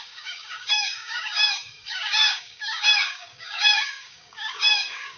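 A flock of parrots calling: a series of loud, harsh, repeated calls, about one every three-quarters of a second, that stop about four and a half seconds in.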